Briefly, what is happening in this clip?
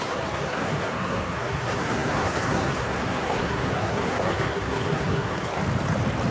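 Small waves washing onto the shore, with wind buffeting the microphone; the wash swells and eases slowly.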